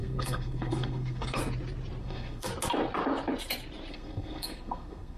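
Scattered small clicks and taps of the new trim/tilt hydraulic hose's metal fitting being worked into its port on the gimbal housing by gloved hands, with a quick run of sharper clicks about two and a half to three and a half seconds in.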